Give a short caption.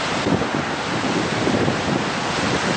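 Ocean surf breaking against rock ledges, with wind blowing across the microphone.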